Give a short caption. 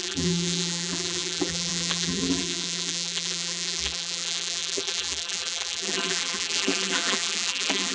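Bell pepper pieces sizzling in hot oil in a stainless steel Instant Pot inner pot while a spatula stirs them.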